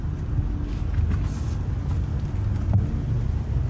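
Steady low background rumble, with one sharp knock just before three seconds in, the loudest thing heard.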